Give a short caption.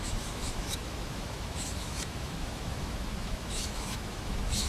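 Mora 746 knife blade scraped across a small hand-held sharpening stone in short strokes.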